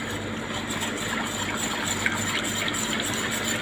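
A wire whisk stirring melting dark chocolate into hot milk in a stainless steel stockpot: liquid swishing with a few light taps of the whisk on the pot. A steady low hum runs underneath.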